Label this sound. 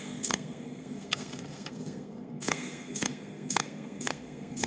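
welding machine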